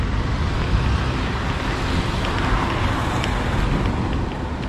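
Street traffic noise: a vehicle passing, growing louder about halfway through and then easing off.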